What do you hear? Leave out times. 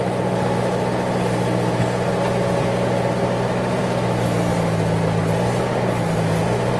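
Bobcat T190 compact track loader's diesel engine running steadily while the loader moves, with a thin high whine over the engine note.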